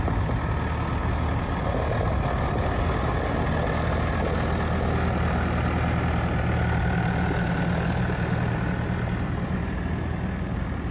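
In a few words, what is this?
tractor engine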